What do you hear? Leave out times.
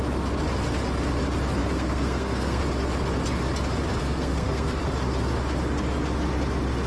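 Rice combine harvester running steadily while cutting paddy: a loud, even engine drone, heard from the machine's open driver's seat.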